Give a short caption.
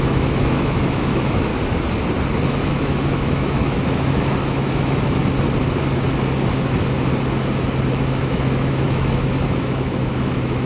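Suzuki GSX-S1000GT's inline-four engine running steadily with the bike under way, over a steady rush of wind and road noise.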